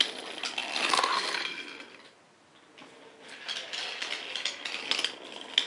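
Wooden toy train engines rolling along wooden track, their wheels clattering and clicking over the rails and joints. There is a short lull about halfway through before the clatter starts up again.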